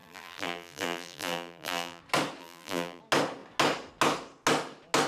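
A wooden rolling pin pounding a block of palm jaggery (karupatti) inside a plastic packet on a stone counter, to break it into pieces. The blows are sharp and even, about two a second.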